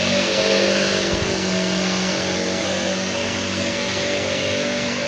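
Steady engine drone: a constant hum of a few held tones over an even hiss, with no rise or fall in pitch.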